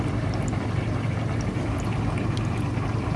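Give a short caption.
Small aquarium filter running: a steady trickle of water splashing back into the tank over a low, even hum.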